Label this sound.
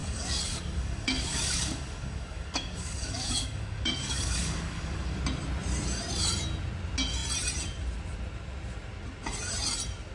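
knife sharpening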